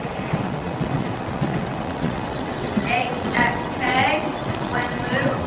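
Hoofbeats of a trotting horse on the soft dirt footing of an arena, dull low thuds.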